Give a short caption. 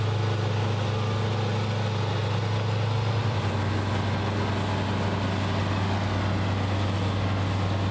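Heavy diesel engines running steadily at low revs as a mired off-road truck is pulled by an excavator.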